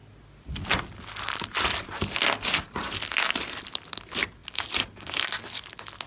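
Glossy slime with mixed-in bits being kneaded and folded by hand: a quick, irregular run of sticky crackles, pops and squelches, starting about half a second in.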